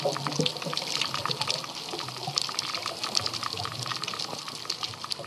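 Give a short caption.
Underwater reef sound.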